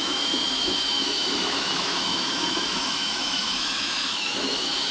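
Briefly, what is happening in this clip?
Corded electric drill running steadily with a sharpened paddle-type cement mixer attachment, churning and crushing grapes into mash in a plastic bucket. The motor's high whine wavers slightly as the load changes.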